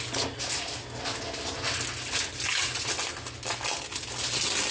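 Thin plastic wrapper of an individually wrapped processed cheese slice crinkling as it is peeled off, in irregular crackles that are loudest a little under three seconds in.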